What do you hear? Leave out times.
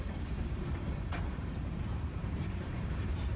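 Freight train's covered hopper cars rolling past: a steady rumble of wheels on rail with scattered clicks over the rail joints.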